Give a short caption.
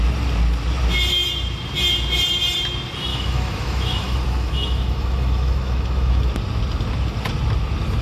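Container lorry's engine and road noise as a steady low rumble heard from inside the cab.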